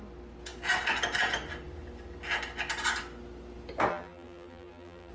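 A utensil scraping around cornbread muffins in a metal muffin tin to loosen and lift them out, in two short rounds of scraping, then a sharp clink about three and a half seconds in.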